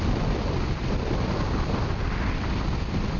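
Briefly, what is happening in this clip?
Wind rushing and buffeting over the microphone of a Kawasaki Ninja 650 sport bike at highway speed, a steady, loud, low rumble with no break.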